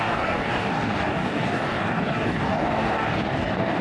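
Super Puma-family military helicopter flying low close by: steady rotor and turbine noise with a fast, even rotor beat, getting a little louder near the end.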